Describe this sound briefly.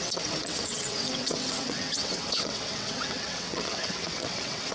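A baby macaque's high-pitched squeaking cries.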